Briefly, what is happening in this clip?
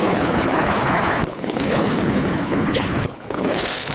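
Fireworks going off in numbers: a dense, continuous din of many bursts.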